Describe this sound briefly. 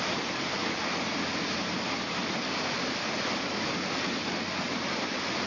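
Small motorboat under way: a steady engine drone under water rushing along the hull, with wind on the microphone.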